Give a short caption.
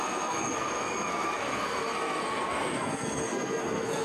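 Steel wheels of a slow-moving four-car R32 subway train squealing on curved yard track, several high-pitched squeals coming and going over a steady rumble of the train.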